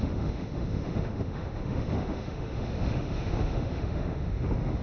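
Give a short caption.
Embraer 190 jet's twin GE CF34 turbofan engines at takeoff thrust, a steady rushing noise as the airliner accelerates along the runway, with wind on the microphone.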